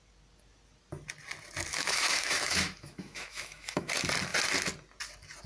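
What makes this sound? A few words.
plastic bag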